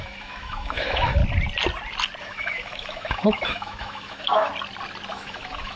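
Shallow pond water trickling and sloshing as a hand moves through it, with a few small splashes and irregular soft knocks.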